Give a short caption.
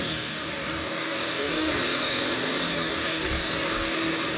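Canister vacuum cleaner running steadily while its floor head is pushed back and forth over carpet.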